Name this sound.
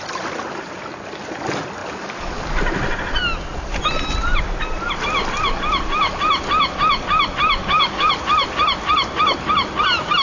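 bird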